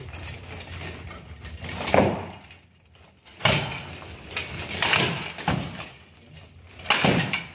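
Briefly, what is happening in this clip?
Steel plate armour clanking and weapons striking armour and a shield in full-contact sparring.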